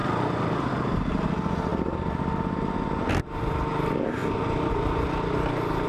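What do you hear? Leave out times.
KTM RC sport bike's single-cylinder engine running steadily as the bike is ridden along a rough dirt trail.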